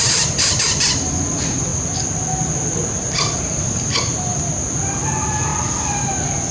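A greater coucal chick gives a rapid series of harsh rasping calls, about five a second, which stop just over half a second in. After that a steady high insect drone carries on, with two faint clicks.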